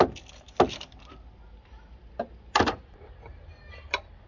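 Ratchet wrench clicking as it loosens the oil filter housing cap on a 1.6 HDi diesel engine: two sharp clicks in the first second. These are followed by a few scattered knocks and clunks as the cap and filter are handled, the loudest near the middle.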